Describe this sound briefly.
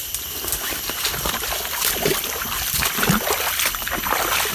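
Footsteps wading and sloshing through shallow floodwater.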